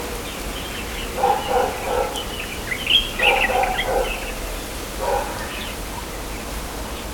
Fangliou Rd., Fangyuan Township - All kinds of poultry
Birds singing, Chicken sounds, Turkey calls, Zoom H6
Fangyuan Township, Changhua County, Taiwan, 6 January, ~17:00